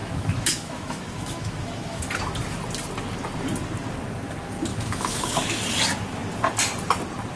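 Wet kitchen sounds of eel preparation: scattered knocks and clinks of a live eel and metal tools on a wet wooden cutting board, with a brief watery splash about five and a half seconds in.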